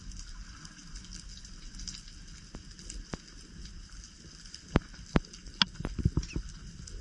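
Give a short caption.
Underwater ambience: a continuous crackle of scattered sharp clicks and pops over a low rumble of water moving.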